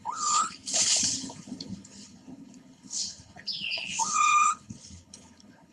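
Two short, high, whistle-like coo calls, each rising then holding steady, from a newborn macaque; the second, about four and a half seconds in, is the louder.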